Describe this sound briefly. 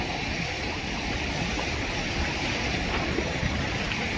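Mediterranean surf washing against a shore of large piled rocks, a steady rushing noise, with wind blowing across the microphone.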